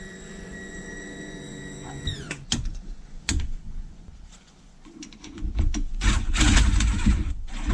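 A small power tool's motor runs steadily for about three seconds and then winds down. It is followed by scattered clicks and a stretch of metallic clattering and handling of outboard parts.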